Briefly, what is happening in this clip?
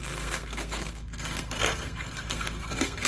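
Latex twisting balloons of a balloon sculpture being handled, with irregular rubbing and crinkling as the balloons are gripped and pressed against each other.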